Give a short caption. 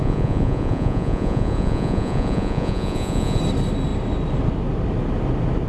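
Car heater blower fan running on max in the cabin, a steady rush of air over the idling engine; the heater is set to hot to draw heat off an overheating engine.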